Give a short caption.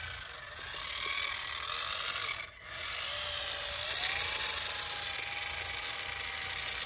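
Homemade remote-control model tractor's electric drive motor and gearbox whining as it drives up a sand pile.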